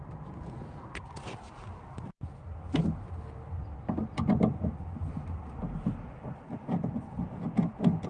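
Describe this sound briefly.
Irregular clicks and knocks of a metal hand tool working the bolts of a car door's window regulator, metal tapping against the regulator and door frame.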